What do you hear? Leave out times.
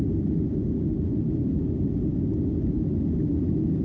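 Boeing 757-200 passenger-cabin noise during the climb after take-off: the twin jet engines and rushing air heard from inside as a steady deep rumble that holds level throughout.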